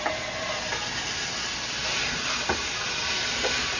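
Printer paper being slowly peeled off a gel printing plate coated with tacky acrylic paint: a faint crackle of paper lifting from the wet paint, with a few small ticks.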